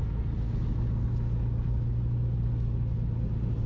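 Steady low road and engine drone heard inside the cabin of a moving car on a wet road, with a hum that grows stronger through the middle and eases near the end.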